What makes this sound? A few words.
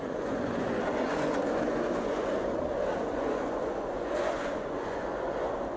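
skateboard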